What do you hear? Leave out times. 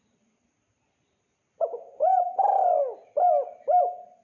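A spotted dove (derkuku) cooing.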